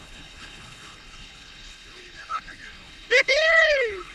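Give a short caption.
Small waves breaking and surf washing up a pebble beach, with scattered voices of swimmers.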